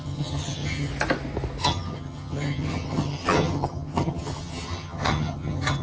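A series of sharp clinks and knocks from gear being handled, the loudest about three and a half seconds in, over a steady low hum.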